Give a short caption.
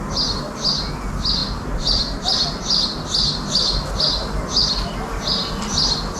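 Bees buzzing.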